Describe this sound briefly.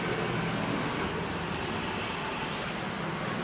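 Steady street traffic noise with a low hum.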